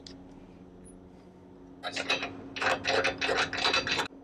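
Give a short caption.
Castle nut and washer being done up on the top pivot of a steel spare wheel carrier. A couple of light metal clicks come first.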